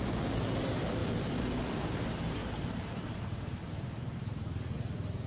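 A motor vehicle's engine running steadily with a low hum, easing off slightly about halfway through.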